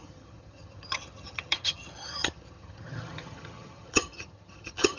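Small metal clicks and clinks as the parts of an SU carburettor (the suction chamber and its piston) are handled and fitted together by hand, with a short scraping rub about three seconds in.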